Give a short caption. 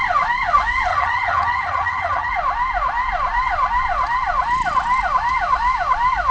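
Ambulance siren in a fast yelp.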